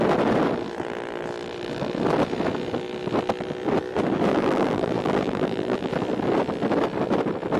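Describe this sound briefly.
Motorcycle engine running on the move, with wind buffeting the microphone.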